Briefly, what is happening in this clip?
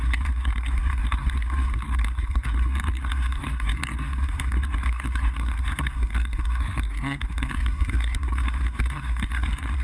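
Steady low rumble of wind buffeting and gravel vibration on the microphone of a camera riding on a bicycle over a rough gravel track.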